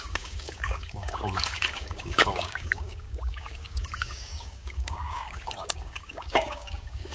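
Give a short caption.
Hands splashing and sloshing through shallow muddy water while groping for fish, with irregular small splashes and drips.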